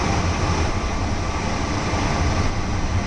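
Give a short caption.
EuroCity passenger train running at speed, heard from inside the coach: a steady rumble of wheels on the rails over a low hum.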